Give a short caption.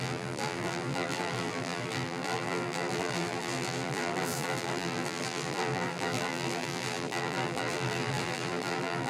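New York subway train heard from the open gangway between two cars, its wheels clacking and knocking rapidly over the rail joints under a steady low hum.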